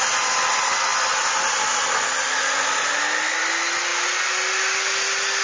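Steady rushing, blower-like noise that starts suddenly, with a faint hum that slowly rises in pitch.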